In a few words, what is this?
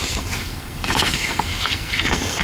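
paper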